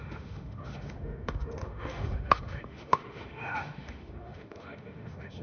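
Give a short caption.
Pickleball rally.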